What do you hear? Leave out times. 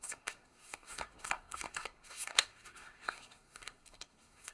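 A deck of slightly thick tarot cards being shuffled by hand.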